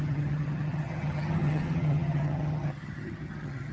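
A low, steady background hum that swells a little and then stops abruptly about three seconds in.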